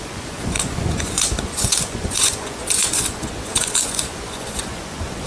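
A Derwent Lightfast coloured pencil being twisted in a Jakar Trio hand-held sharpener. The blade shaves the wood in a run of short, irregular scraping strokes, starting about half a second in and stopping about four and a half seconds in.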